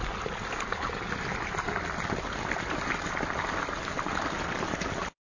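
Borewell water gushing out of the open end of a PVC pipe into a dirt irrigation channel: a steady splashing rush of flowing water. It cuts off abruptly about five seconds in.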